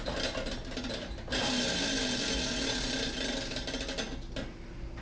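Plastic spinner on a BeanBoozled tin lid being spun, its pointer clicking. The clicks run fast and get louder about one and a half seconds in, then slow and fade over the last couple of seconds.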